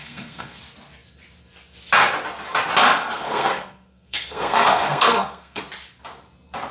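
Metal baking trays being handled on a kitchen counter: two bursts of rattling and scraping, each a second or so long, and a sharp knock near the end.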